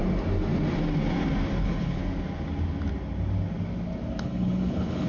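Low, wavering rumble, with three sharp clicks in the second half; the last, a little past five seconds, is the loudest.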